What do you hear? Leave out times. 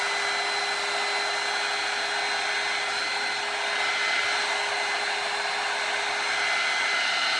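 Handheld heat gun running steadily, its fan giving a constant rush of air with a steady humming tone as it blows over wet acrylic paint.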